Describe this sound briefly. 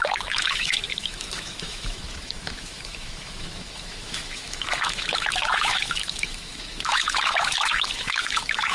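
Water splashing and dribbling as raw pig intestines are dunked, squeezed and lifted out of shallow water by hand. It comes in spells.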